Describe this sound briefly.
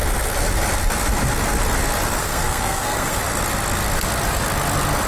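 Road traffic: a nearby motor vehicle's engine running.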